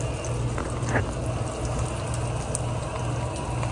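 Egg rolls shallow-frying in a pan of hot oil, with a steady sizzle and bubbling.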